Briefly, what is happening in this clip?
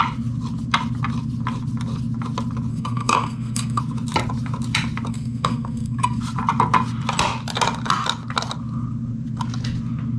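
Hand screwdriver turning the screws of a retrofit electrical box holding a duplex outlet, making many small irregular metallic clicks and scrapes over a steady low hum.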